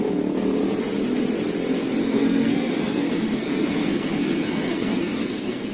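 Toy model train running along its track with a steady running noise.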